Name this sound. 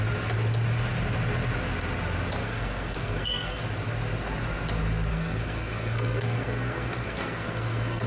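room hum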